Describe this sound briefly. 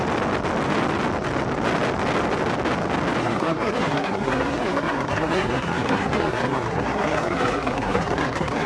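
Steady rush of wind on the microphone over the running noise of a regional passenger train moving at speed, heard from an open carriage window.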